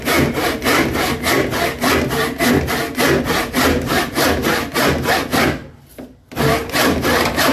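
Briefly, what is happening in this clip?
Handsaw cutting through wood with quick, even back-and-forth rasping strokes, stopping briefly a few times before sawing on.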